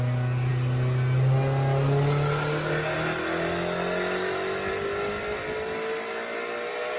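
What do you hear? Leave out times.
Honda S2000's turbocharged four-cylinder engine running a full-throttle pull on a chassis dyno, the revs climbing steadily with a high whine rising alongside.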